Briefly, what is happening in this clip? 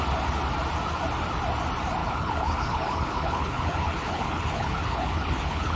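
Fire engine sirens on a fast, repeating rise-and-fall yelp, over the low rumble of the trucks and a steady hiss of rain on a wet road.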